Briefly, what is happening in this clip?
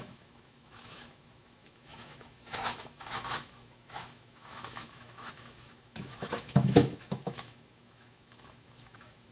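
Fingers scraping the seeds and spongy pith out of a halved bitter melon: soft, irregular wet scraping and crackling.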